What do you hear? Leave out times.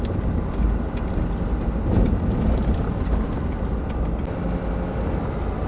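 Pickup truck driving on a snow-covered dirt road, heard from inside the cab: a steady low rumble of engine and tyres, with scattered faint clicks and rattles.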